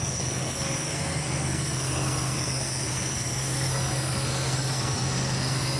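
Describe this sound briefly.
Angle grinder grinding a steel car frame, a steady high whine over a continuous low hum.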